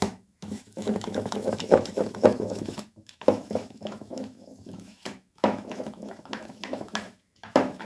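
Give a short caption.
Plastic spatula stirring thick cake batter in a plastic tub, working cocoa powder into it.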